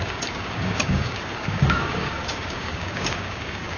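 A few scattered light clicks and soft knocks as tent pole sections are handled and fitted together to lengthen a pole, over a faint steady hiss.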